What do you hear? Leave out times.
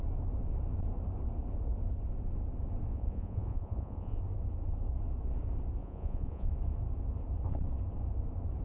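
Cabin noise of a taxi at highway speed: a loud, steady low rumble of engine and tyres on the road.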